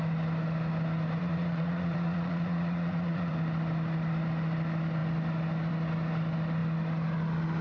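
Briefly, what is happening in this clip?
Weiss McNair V sweeper, a nut-harvest sweeper, running as it sweeps nuts into a windrow, its engine making a loud, steady hum.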